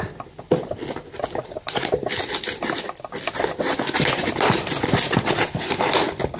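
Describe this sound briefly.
Packing tape on a cardboard shipping box being slit with a folding knife and torn away, in irregular scraping strokes.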